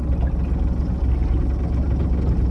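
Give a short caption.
Boat's outboard motor running steadily at trolling speed: a low, even hum.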